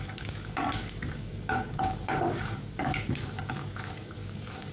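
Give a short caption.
Peanuts, curry leaves, mustard seeds and garlic frying in hot oil in a nonstick pan, stirred with a spatula: a steady sizzle with many sharp pops and clicks.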